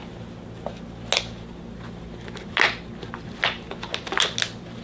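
Several short, sharp snaps and clicks, the loudest about three seconds in: elastic hair ties being stretched and snapped around socks pulled over empty plastic water bottles.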